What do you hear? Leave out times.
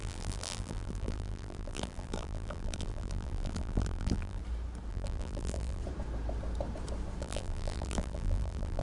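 Oil paintbrush dabbing and scratching on a stretched canvas.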